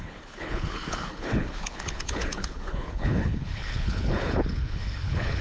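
Wind buffeting the microphone over the rumble and rattle of a bike riding a rough trail at race pace, with a quick run of sharp ticks about two seconds in.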